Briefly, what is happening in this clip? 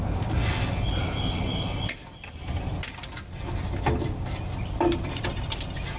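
Hands working on small wiring and tools close to the microphone.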